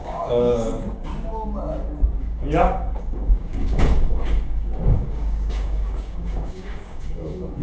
Court-St.-Étienne, Belgique - Filmmaking
Film production, in an old school transformed in a police station. The film is called "La Forêt" and it's a 6 times 52 mn (Nexus Production). The recording contains timeouts, and three shootings (3:12 mn, 10:49 mn, 14:37). It's a dumb sequence when a murderer is waiting to be interrogated. Thanks to the prod welcoming me on the filmmaking.